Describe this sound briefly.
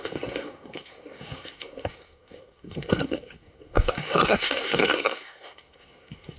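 Heavy breathing through an M65 gas mask with its filter on a long rubber hose.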